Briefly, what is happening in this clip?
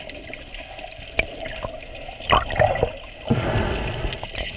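Muffled underwater sound picked up by a snorkeller's camera.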